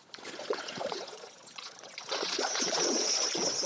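Hooked trout splashing and thrashing at the surface while being played on a spinning rod. From about two seconds in, a steady high-pitched, rapidly clicking whir, typical of a spinning reel's drag giving line as the fish runs.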